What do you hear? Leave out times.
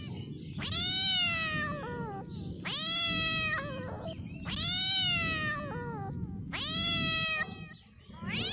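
Angry domestic cat yowling.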